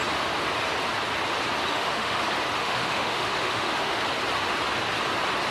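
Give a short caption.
Ducklings pecking dry feed off the floor of a stainless steel bowl, a dense continuous patter.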